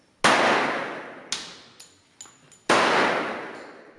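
Three shots from a .45 ACP pistol, each trailing off in a long echoing tail. The second comes about two and a half seconds after the first, and the third about a second and a half later. Fainter sharp cracks fall between the first two and the second.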